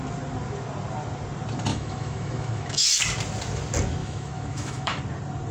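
A steady low hum, broken by a brief, loud hissing rush about two and a half seconds in and a few short knocks after it.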